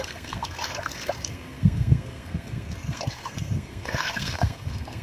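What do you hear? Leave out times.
Irregular splashing and squelching as hands grope through a shallow muddy puddle, water and wet mud sloshing in short bursts.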